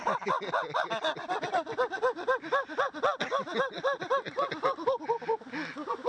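A man imitating a monkey: a long unbroken run of short, high-pitched hooting whoops, several a second, each rising and falling in pitch.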